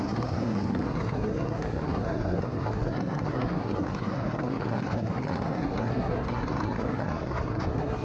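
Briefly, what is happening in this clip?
Wind buffeting the microphone over the road and engine noise of a sport motorcycle riding at highway speed, loud and steady.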